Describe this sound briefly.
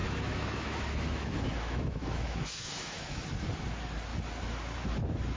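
Open-top double-decker tour bus under way: engine and road rumble mixed with wind on the microphone, rising and falling in loudness.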